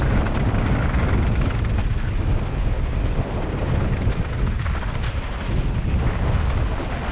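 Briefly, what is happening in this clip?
Wind rushing steadily over the microphone, mixed with the rumble and constant rattle of a mountain bike's tyres and frame on rough ground at race speed.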